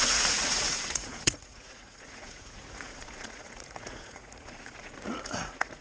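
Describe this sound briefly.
Mountain bike riding down a loose, rocky trail.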